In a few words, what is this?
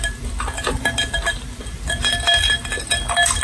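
ice in glass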